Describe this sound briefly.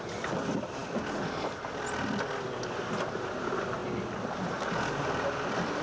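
Land Rover Series 2a short-wheelbase four-cylinder petrol engine running steadily as the vehicle drives slowly over a muddy off-road track, with scattered knocks and rattles.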